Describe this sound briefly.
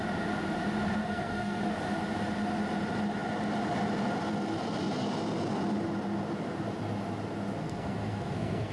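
Locomotive-hauled DB InterCity train running through a station without stopping.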